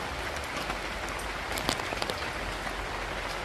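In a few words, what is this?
rain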